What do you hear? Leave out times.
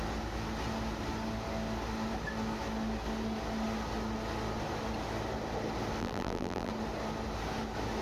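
Tokyu 8500 series electric train running at a steady speed: loud traction motor and gear hum from its Hitachi and Toyo motors, a steady drone over the rumble of wheels on rail.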